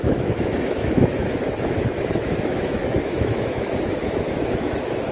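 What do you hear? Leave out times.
Wind buffeting the microphone on an open beach, with ocean surf rushing steadily underneath.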